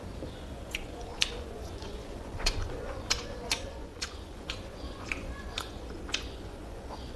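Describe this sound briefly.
Fingers mixing rice with wet fish curry on a plate: irregular sharp clicks and soft squishes.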